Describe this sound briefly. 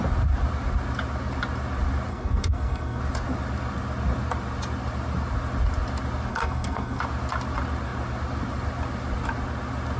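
Scattered light clicks and taps of a hand tool and plastic and metal parts as a Husqvarna 562XP Mark II chainsaw is taken apart.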